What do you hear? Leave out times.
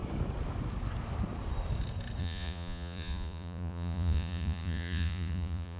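Wind buffeting the microphone over choppy sea water sloshing around.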